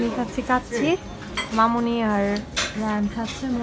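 Plates and cutlery clinking at a dining table, with several sharp clinks, the loudest about two and a half seconds in. A voice talks over them.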